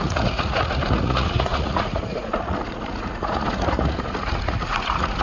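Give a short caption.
Mountain bike riding fast down a dirt trail: tyres rolling over dirt and roots, with the bike rattling and knocking over bumps and wind buffeting the microphone.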